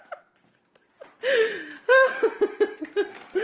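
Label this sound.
laughter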